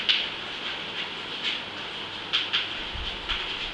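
Chalk writing on a blackboard: a few sharp taps and scratches of the chalk as a word is written, over a steady background hiss.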